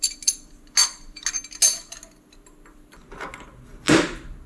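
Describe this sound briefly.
Metal parts and tools being handled at a workbench: scattered clinks, taps and knocks.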